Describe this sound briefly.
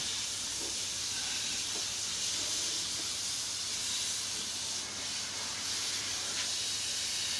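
High-pressure water spraying from an underbody washer lancer, a wheeled frame of nozzles pushed under a car, making a steady hiss against the car's underside.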